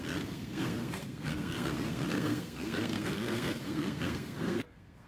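A line of motocross bikes at the start gate, many engines running and blipping the throttle at once, their pitches rising and falling over one another. The sound cuts off suddenly about a second before the end.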